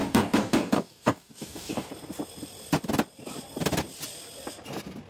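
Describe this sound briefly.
Metal canoe ribs knocking and clanking against the aluminum hull of a Sportspal canoe as they are worked into place. The knocks are sharp and irregular.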